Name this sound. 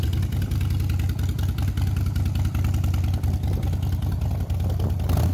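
motorcycle engine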